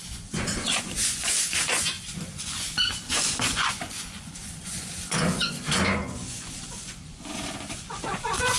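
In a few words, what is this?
chicken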